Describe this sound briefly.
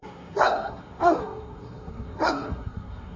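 A dog barking repeatedly: about a dozen short, sharp barks at uneven intervals, some in quick pairs.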